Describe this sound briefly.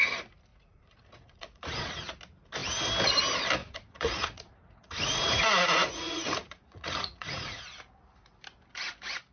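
Cordless drill boring a bolt hole through a wooden rafter in several bursts.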